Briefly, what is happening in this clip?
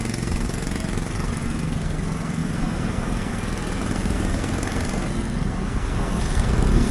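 Street traffic: motorcycle engines, including motorcycle-and-sidecar tricycles, passing close over a steady traffic hum.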